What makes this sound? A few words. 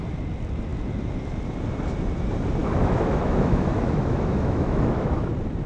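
wind noise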